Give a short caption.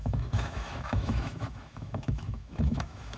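Kitten moving about in a cardboard box: rustling, scratching and bumps against the cardboard and blanket close to the microphone.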